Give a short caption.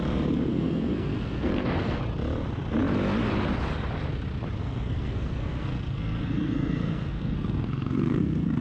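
Dirt bike engine heard close up from the bike being ridden, its pitch rising and falling again and again as the throttle is opened and closed while riding over sand.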